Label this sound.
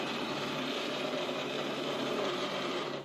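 mixer grinder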